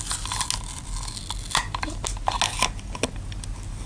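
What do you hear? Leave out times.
Fingernails tapping and clicking on a clear plastic sticky-tape dispenser as it is handled: scattered sharp clicks.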